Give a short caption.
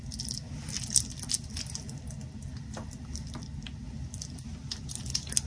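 Hands working soft, sticky food, most likely rice being shaped: soft squishing with many small crackly clicks, over a steady low hum.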